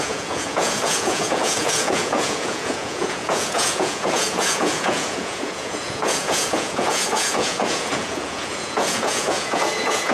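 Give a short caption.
Freight train led by an ED76 electric locomotive, pulling in to stop at the station.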